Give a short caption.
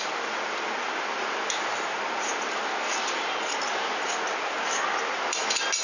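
Tailoring scissors snipping through dress fabric: a string of short, crisp clicks at irregular intervals over a steady background hiss.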